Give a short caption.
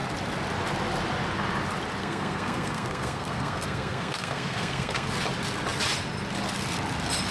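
Street traffic running past.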